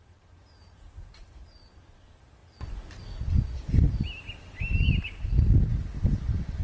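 Songbirds chirping in short falling notes over quiet meadow ambience. About two and a half seconds in, wind starts buffeting the microphone in irregular low gusts, and a bird call rings out over it.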